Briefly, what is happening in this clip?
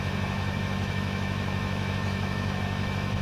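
Steady low hum with hiss over it, the background noise of a home recording set-up.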